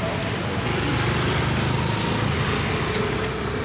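A small petrol engine running steadily, mixed with street traffic noise.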